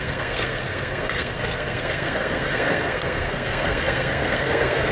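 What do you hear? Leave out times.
Open-air boat ambience: water lapping against a small boat's hull and wind on the microphone over a steady low hum.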